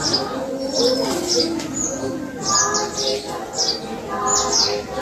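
Birds chirping: short, high, falling chirps repeating about twice a second.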